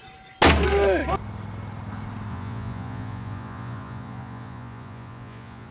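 A mortar firing: a round dropped down the tube launches with one sharp, loud report about half a second in. After it comes a steady low background hum.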